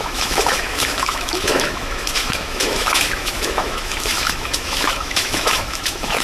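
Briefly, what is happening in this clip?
Footsteps splashing and sloshing through shallow flowing water over slick rock, with irregular sharp splashes over the steady trickle of the stream.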